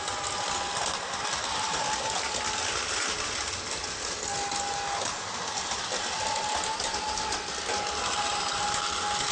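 Battery-powered Tomy plastic toy trains running on plastic track: a steady rattling whir of small motors and wheels, with a faint whine that comes and goes and many scattered clicks of plastic toy pieces being handled.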